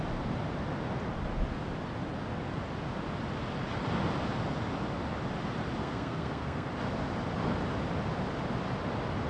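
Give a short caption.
Steady noise of ocean surf breaking.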